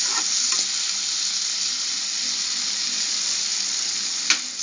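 Potato cubes frying in hot oil with masala, a steady sizzle, while a metal spoon stirs and scrapes them against the pressure cooker's metal pan. A sharp tap of the spoon on the pan just before the end.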